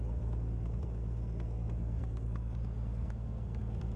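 Single-engine Cessna's piston engine and propeller running steadily, heard from inside the cabin as an even, deep drone.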